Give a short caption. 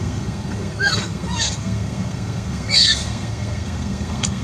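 Newborn macaque squeaking: about six short, high-pitched squeaks, several falling in pitch, over a steady low background hum.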